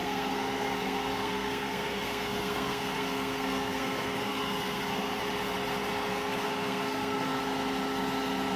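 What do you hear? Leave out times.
CNC router spindle cutting an aluminium composite sign panel, a steady loud whine over the noise of the dust extraction. A lower hum swells and fades several times as the bit moves through the cut.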